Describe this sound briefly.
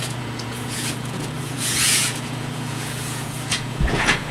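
Corsair Carbide 500R PC case with its large side-panel fan running, a steady low hum. Scattered clicks, knocks and rubbing sounds sit over the hum.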